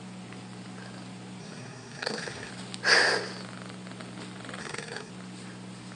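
A cat making short purring, rumbling sounds as it plays at a hand; the loudest comes about two and a half seconds in and lasts under half a second, with a fainter one just before it.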